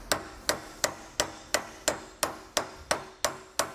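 Small hammer tapping a new U-joint bearing cap into a driveshaft yoke, steady light taps about three a second, each with a short metallic ring, seating the cap over its needle roller bearings.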